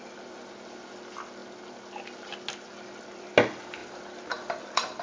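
Wooden spoon stirring a butter-and-seasoning sauce in a metal saucepan, with a few sharp knocks of the spoon against the pot, the loudest about three seconds in. The sauce sizzles faintly under a steady low hum.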